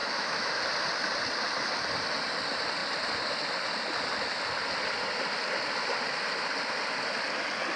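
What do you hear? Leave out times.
Stream water rushing and splashing over rocks and a stone ledge, a steady unbroken rush of white water.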